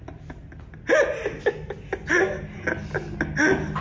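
A person laughing in short repeated bursts, starting about a second in, over a faint low steady hum.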